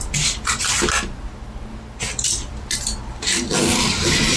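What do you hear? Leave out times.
Craft knife and ruler on paper.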